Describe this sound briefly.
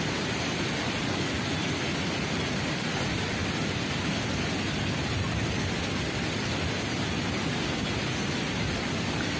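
Steady, even outdoor hiss without any clear pitch.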